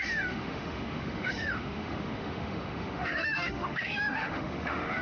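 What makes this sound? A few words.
gull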